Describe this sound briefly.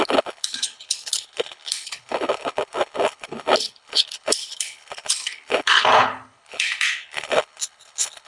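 Scattered clicks and taps of small metal parts being handled.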